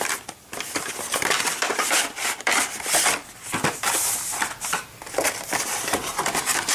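A cardboard deck box being opened and a clear plastic blister insert pulled out and handled: irregular crackling and rustling of stiff plastic and card.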